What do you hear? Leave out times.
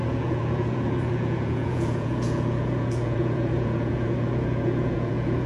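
Steady low mechanical hum.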